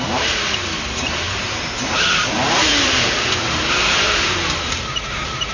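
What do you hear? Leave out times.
Sports car engine revving up and down over and over while its tyres spin and squeal against the pavement, with smoke coming off the wheels as it pushes a stuck bus.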